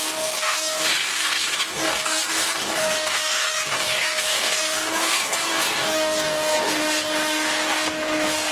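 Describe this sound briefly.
A handheld electric power tool running continuously: a steady, high motor whine over a strong hiss, its pitch wavering slightly as it bears on the work.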